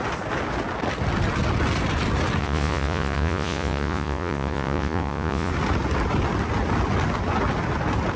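Indian Railways LHB passenger coach running at speed, heard from on board: a steady rumble and rattle of wheels on the track.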